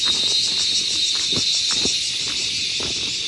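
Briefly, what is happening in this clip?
Steady, shrill chorus of forest insects with a fast pulsing, over faint scattered footsteps and crunches on a dirt path.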